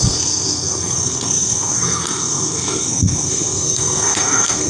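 A steady high insect trill in the background, with a few light clicks and one dull thump about three seconds in from hands tying a rubber band onto a small forked wooden stick.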